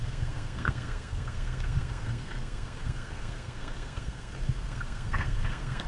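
Wind rumbling on the microphone and small waves lapping against a plastic kayak hull, with a few faint knocks.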